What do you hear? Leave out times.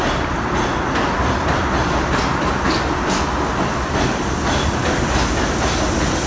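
R62A subway train running past close by.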